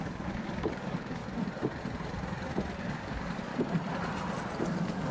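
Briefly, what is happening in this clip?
Ride-on miniature railway train running along its ground-level track, heard from aboard: a steady rolling rumble with small clicks of the wheels over rail joints and points.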